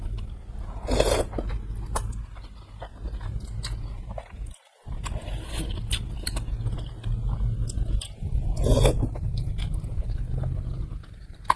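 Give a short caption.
Close-miked chewing and slurping of thin noodles and beef meatballs in spicy broth, with scattered sharp clicks of a metal fork against the bowl and a few louder bursts.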